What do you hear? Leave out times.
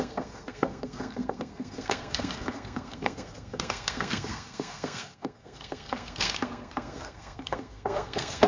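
Chalk writing on a blackboard: repeated sharp taps and short scratching strokes as figures and numbers are written.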